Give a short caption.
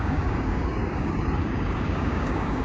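Steady road traffic noise, a low rumble with no distinct events.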